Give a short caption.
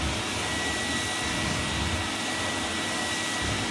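Zelmer Wodnik 5 Profi System (619.5.B51E) vacuum cleaner running steadily in carpet-washing mode, its washing nozzle worked back and forth over a carpet: an even rushing suction with a steady high whine, and a few light knocks.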